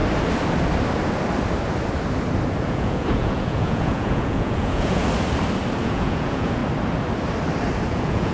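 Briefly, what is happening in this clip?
North Sea surf from a 5–6 foot swell washing and breaking over rocks, rising and falling as waves come in, with wind buffeting the microphone.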